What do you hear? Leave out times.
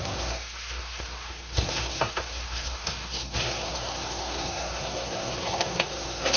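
Kitchen faucet running into a stainless steel sink while a ceramic cat food bowl is washed, with occasional clinks and knocks.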